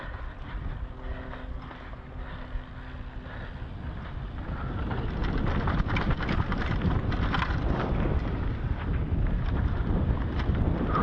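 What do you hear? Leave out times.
Mountain bike ridden fast down a dirt trail: wind buffets the microphone over the noise of knobby tyres on dirt and the bike rattling on the rough ground.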